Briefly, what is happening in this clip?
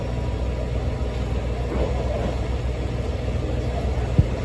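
JR Hokkaido H100 "DECMO" diesel-electric railcar idling at the platform, a steady low rumble, with a few sharp knocks.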